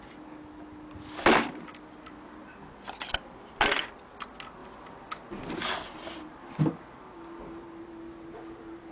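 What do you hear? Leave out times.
Objects being handled on a wooden table: about half a dozen sharp knocks and clatters.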